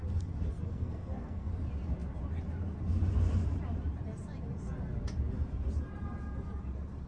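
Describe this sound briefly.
Istanbul tram running along its rails, heard from inside the car.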